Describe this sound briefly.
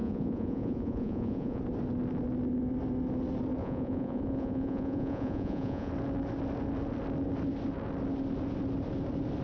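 Sport bike engine pulling steadily at high revs at highway speed, its pitch creeping slowly upward, under heavy wind rush on the microphone.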